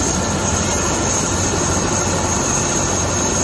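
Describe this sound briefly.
Light single-engine turbine helicopter running while parked on the ground, rotor turning. A steady high turbine whine sits over the even rush of the rotor and engine, at an unchanging level.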